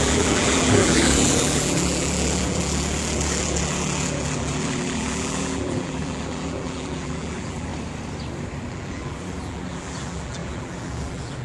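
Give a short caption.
A motor vehicle's engine in street traffic, passing by.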